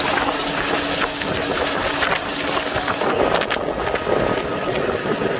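Motorboat engine running while the boat is under way, with wind buffeting the microphone.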